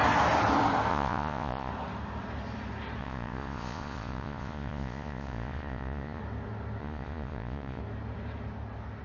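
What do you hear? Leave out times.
A freight train moving away: a low, steady rumble from the cars and their small diesel switcher pulling up the grade.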